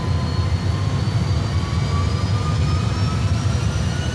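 Airbus A320 flight simulator's twin jet engine sound spooling up from idle as the thrust levers are set to about 50% N1 before takeoff. A steady low rumble with a thin whine that slowly rises in pitch.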